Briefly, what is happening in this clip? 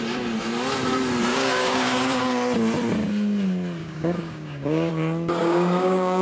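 Peugeot 106 rally car's engine revving hard, its pitch climbing and dropping again and again as it accelerates and lifts between the slalom cones, with tyre squeal at times.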